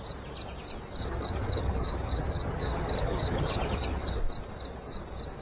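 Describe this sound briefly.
Crickets chirping in a steady, evenly spaced pulse over a continuous high insect buzz.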